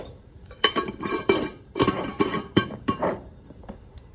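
A metal spoon clinking against a brass coffee kettle in several quick runs of taps and scrapes, each with a brief metallic ring, as ground coffee goes into the pot.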